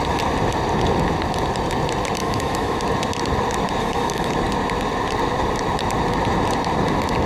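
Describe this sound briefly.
Two-wheeler ride in traffic heard from a camera mounted on the bike.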